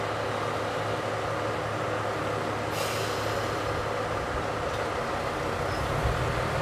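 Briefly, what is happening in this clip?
Diesel railcar's engine idling with a steady drone.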